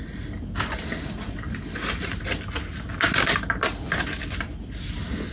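Capri-Sun foil drink pouch crinkling as it is handled and its straw is torn free of its wrapper, in a run of crackles that peaks about three seconds in.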